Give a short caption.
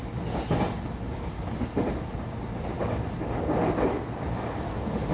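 Onboard running sound of a JR Kyushu 811 series electric train's motor car at speed: steady rumble of wheels and running gear.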